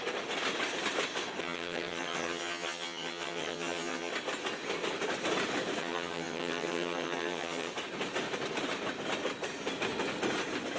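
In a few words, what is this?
freight train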